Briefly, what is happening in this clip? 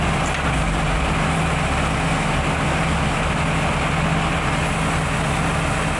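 A borewell drilling rig's engine runs steadily throughout.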